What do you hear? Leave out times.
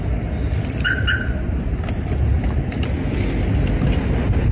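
Outdoor street ambience: a steady low rumble.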